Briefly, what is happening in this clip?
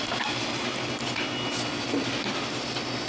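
Kitchen work sounds: irregular clinks and knocks of metal utensils and trays, with some crinkling, over a steady low machine hum.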